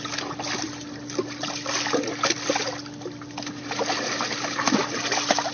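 Water splashing and sloshing in a shallow plastic paddling pool as a bulldog thrashes and steps about in it, with a steady faint hum underneath.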